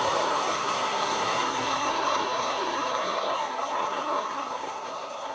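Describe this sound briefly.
A metal shop machine.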